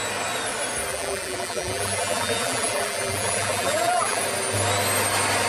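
Old Mitsubishi vacuum cleaner running, a steady whir with a thin high whine that wavers slightly in pitch, as it is tried out after being repaired.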